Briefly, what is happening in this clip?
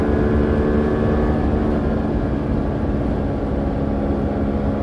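Ducati Multistrada V4 Rally's 1158 cc V4 engine under hard acceleration at high speed.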